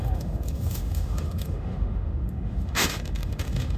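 Thin plastic sheet crinkling and rustling under hands as dough is handled and sliced almonds are dropped onto it, with one sharp crackle about three seconds in.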